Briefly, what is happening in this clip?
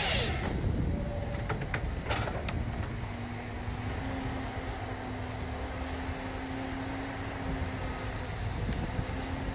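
Tigercat 635D skidder's diesel engine running as the skidder works its grapple on a bunch of trees.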